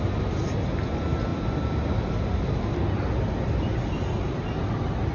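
Steady outdoor city background noise: a low, even rumble, like distant traffic.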